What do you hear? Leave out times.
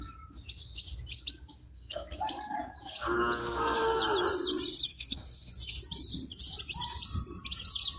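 Chicks peeping continuously in quick, high chirps, with adult chicken calls over them.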